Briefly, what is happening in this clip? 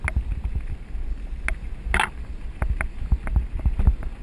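Mountain bike riding over a rough dirt and stony trail: tyres crunching on loose stones, with frequent sharp, irregular knocks and rattles from the jolting bike, over a low rumble.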